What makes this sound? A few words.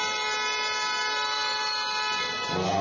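buzzer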